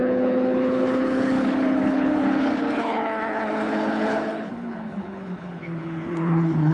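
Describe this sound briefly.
Race car engines at full throttle as several cars lap the circuit in turn. The pitch climbs through each gear and drops sharply at the upshifts.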